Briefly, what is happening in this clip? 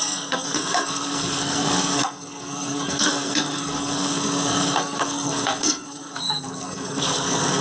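A spoon scraping and knocking against a pan and plate while cooked upma is served out: a few sharp clicks over a steady low hum.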